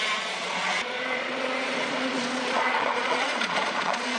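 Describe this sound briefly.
Two-stroke shifter kart engines revving as several karts pass through the corners. The engine notes rise and fall over and over and overlap one another.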